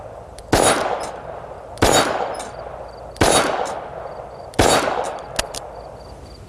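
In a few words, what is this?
revolver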